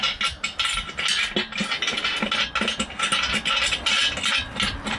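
Small steel hardware rattling and clicking against a steel frame: washers, lock washers and nuts being fitted onto the bolts of an engine hoist's base. The clicks come quickly and irregularly, then thin out about four and a half seconds in.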